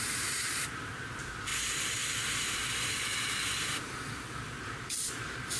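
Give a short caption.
Gravity-feed airbrush spraying paint in repeated bursts of hiss, broken by short gaps.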